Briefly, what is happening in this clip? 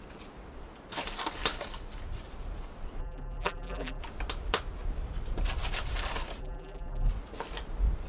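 Bag of ground coffee crinkling and rustling in bursts as it is opened and handled, among scattered sharp clicks.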